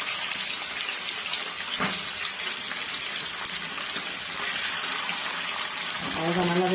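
Masala-marinated chicken pieces deep-frying in hot oil in a kadai, sizzling steadily, with one sharp click about one and a half seconds in.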